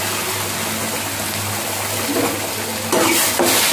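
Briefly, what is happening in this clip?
Ground masala paste sizzling as it lands in hot butter in a kadai.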